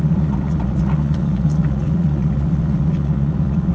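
Car engine idling, a steady low hum heard from inside the closed cabin, with a few faint small clicks over it.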